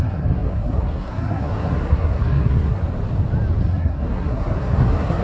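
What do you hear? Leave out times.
Sea waves washing on the beach, with wind buffeting the microphone in a steady low rumble.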